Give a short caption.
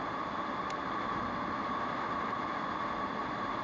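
Aprilia SR 150 scooter's single-cylinder engine running at cruising speed, mixed with steady wind and road noise.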